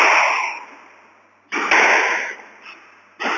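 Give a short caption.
Squash rally.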